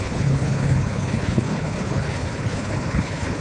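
Steady low rumble of motor vehicle engines and street traffic.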